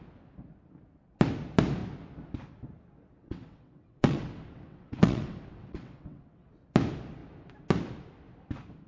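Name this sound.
fireworks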